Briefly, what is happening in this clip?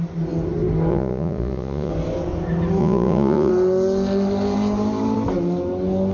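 Ferrari supercar engine accelerating hard along the track.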